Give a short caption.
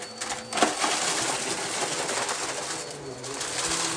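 Upright vacuum cleaner running on carpet, its motor holding a steady tone, with crackling and a few sharp clicks as it sucks up a crunchy mix of dry debris.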